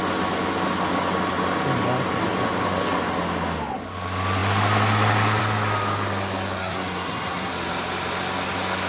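Greenworks Pro 80V brushless cordless lawn mower running, its motor and blade giving a steady whir. About halfway through the sound dips briefly, then the mower runs louder with a deeper hum as it is pushed through grass.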